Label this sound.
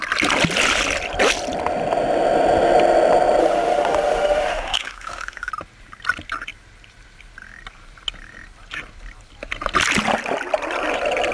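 water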